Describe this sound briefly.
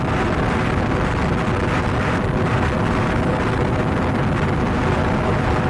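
Wind rushing over the microphone of a motorcycle riding at a steady cruising speed, with the bike's engine running evenly underneath.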